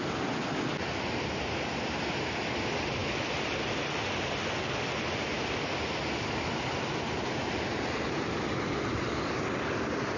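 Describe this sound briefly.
Fast mountain stream running over rocks: a steady rush of whitewater.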